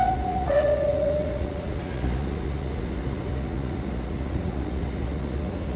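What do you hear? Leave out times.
PATH subway train at the platform.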